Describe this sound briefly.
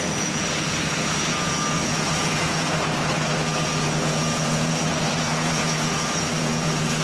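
Military turbine helicopter running close by.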